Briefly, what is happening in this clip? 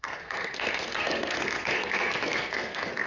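Audience applauding.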